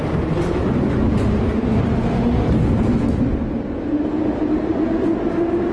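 Moscow Metro car at a station platform: steady rumble and hum of the train heard from inside the carriage, with the higher hiss easing off about three and a half seconds in.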